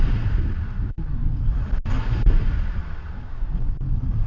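Mercedes-Benz S350d diesel engine running with its stock exhaust sound, the active sound unit switched off: a low, even rumble.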